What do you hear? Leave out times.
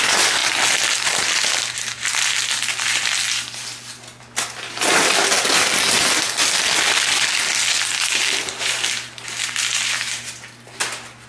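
Thin phone book pages being crumpled by hand into balls: dense paper crackling and crinkling in about five long bouts, with short pauses between.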